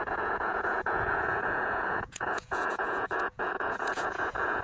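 Cobra CB radio's speaker giving out loud, steady static hiss on an open channel. From about halfway through, the hiss is cut by several brief dropouts.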